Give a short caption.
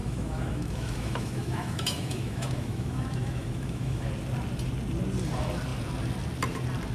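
Meat and seafood sizzling on a tabletop Korean barbecue grill while metal tongs stir and turn the food.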